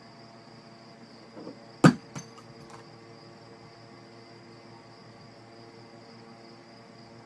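A small hard object knocked off the dresser by a cat's paw hits the floor with one sharp clack about one and a half seconds in, then bounces with a few quicker, fainter clicks over the next second.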